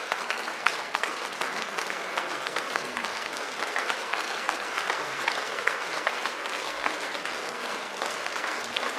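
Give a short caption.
Concert audience applauding, greeting the conductor's entrance.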